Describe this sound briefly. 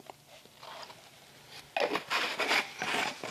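Clothing and nitrile gloves rustling and rubbing as a jacket and gloves are pulled on, in several short bursts over a faint steady low hum.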